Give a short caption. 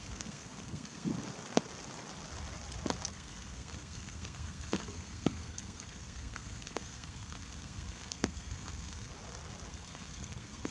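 Light rain falling: a steady hiss with scattered sharp ticks of single drops landing close by.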